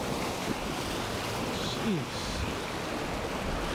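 Waves surging over the rocks of a granite jetty, a loud continuous rush and wash of surf.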